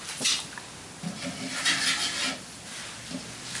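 A sharp wooden knock about half a second in, then soft wood-on-wood rubbing and scraping as a wooden spindle is pushed and twisted into a freshly reamed tapered hole in a Windsor chair's arm rail.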